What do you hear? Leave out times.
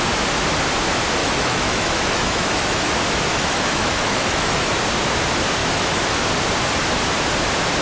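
Loud, steady static hiss that never changes in level or pitch, spread evenly from low to high.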